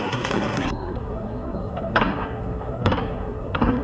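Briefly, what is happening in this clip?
Aggressive inline skates on concrete.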